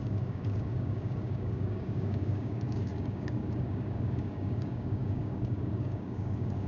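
Steady road and engine rumble of a moving car, heard from inside the cabin.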